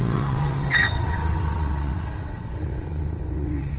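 Steady low hum of a running motor, with one sharp click about half a second in.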